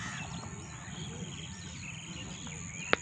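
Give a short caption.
Rumble of a long ICF passenger-coach train's wheels on the track, fading steadily as the last coach draws away. Crows and other birds call repeatedly over it, with a steady high thin whine and a few sharp clicks.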